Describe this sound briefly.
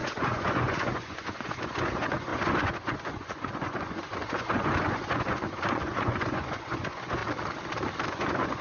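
Indian passenger train running at speed: a steady rushing of wind and wheels on the rails, with wind buffeting the microphone at the open coach doorway.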